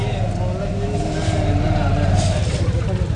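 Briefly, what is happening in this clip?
Busy market-lane street ambience: a motor vehicle engine running steadily close by, under people's voices talking in the background.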